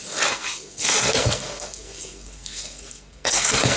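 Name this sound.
stirring food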